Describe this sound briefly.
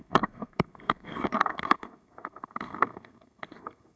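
Handling noise on the camera's microphone: a dense, irregular run of scrapes, rubs and knocks as the camera is moved about against cloth.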